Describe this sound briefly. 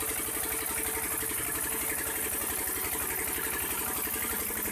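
Diesel engine running steadily, driving a belt-driven tube well pump, with a heavy stream of water gushing from the pump's outlet pipe into a brick channel.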